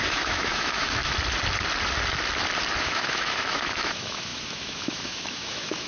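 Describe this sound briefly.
Beef ribs frying in hot fat in a large pot, with a steady sizzling hiss.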